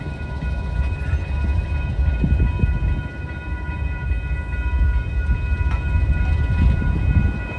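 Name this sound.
freight train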